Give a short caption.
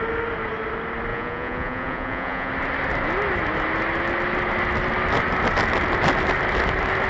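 Sport motorcycle engine heard from the rider's seat, accelerating and shifting up through the gears, its note climbing and dropping back at each shift.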